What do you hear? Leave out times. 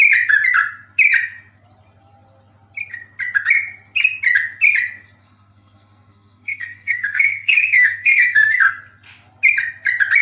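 Yellow-vented bulbul (trucukan) singing.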